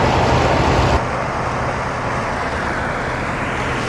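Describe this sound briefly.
Steady rushing wash of a river flowing over rocks.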